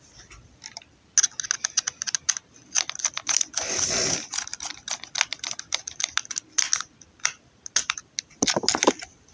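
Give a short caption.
Hard plastic clicks and taps of a Real Steam Percy toy engine being handled and turned over in the hands, its body and wheels knocking against fingers and each other in irregular quick runs.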